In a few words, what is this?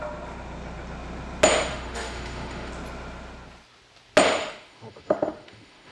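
hammer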